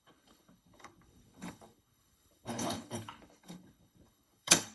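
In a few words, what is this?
serger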